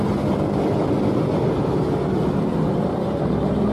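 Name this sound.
bus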